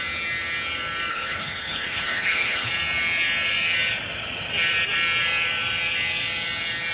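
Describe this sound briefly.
Sound decoder of a model Pennsylvania Railroad Centipede diesel locomotive playing its diesel engine sound, with little low end, under several steady horn blasts.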